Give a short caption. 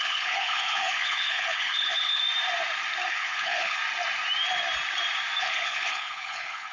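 Several people's voices, distant and indistinct, talking and calling out, with a few louder calls along the way.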